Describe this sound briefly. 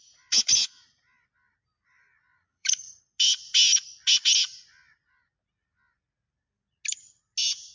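Black francolin calling.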